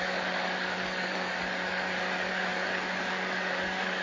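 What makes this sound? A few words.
blender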